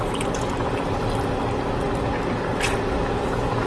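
Wooden spoon stirring black-eyed peas into a pot of tomato and palm-oil soup: liquid sloshing, with faint ticks and one sharper click of the spoon against the pot about three seconds in.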